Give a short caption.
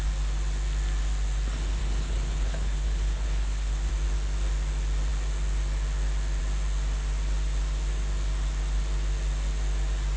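Steady electrical hum with an even hiss, unchanging throughout: mains hum and noise picked up by an open microphone.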